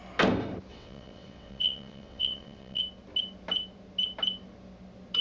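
Sanyo microwave oven's door shut with a bang under half a second in, then eight short high keypad beeps with a few button clicks as the oven is set to run.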